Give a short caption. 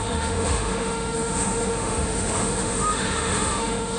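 Fairground ambience heard from a Ferris wheel car: a steady mechanical hum holding several fixed tones throughout.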